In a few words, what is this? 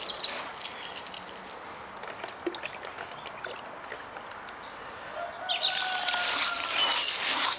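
pouring water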